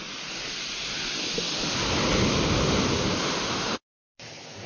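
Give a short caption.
Surf breaking and washing up a shingle beach, with wind buffeting the microphone.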